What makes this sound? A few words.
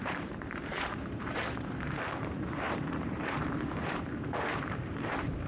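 footsteps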